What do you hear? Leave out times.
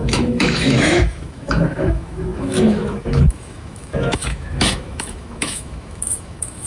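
Close-miked eating sounds: metal chopsticks clicking and scraping against a steel tray as they pick up Maggi instant noodles, with slurping of the noodles in between.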